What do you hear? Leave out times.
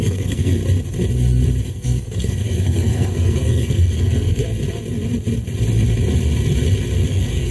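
Road and engine noise heard inside a car cruising at motorway speed: a steady low rumble that rises and falls slightly.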